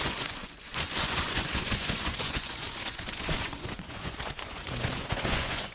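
Loud, dense crackling rustle, with a short drop about half a second in.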